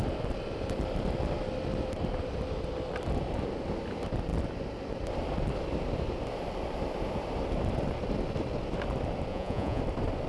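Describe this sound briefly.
Loud wind buffeting the microphone of a moving motorcycle at road speed, with the motorcycle's engine running underneath.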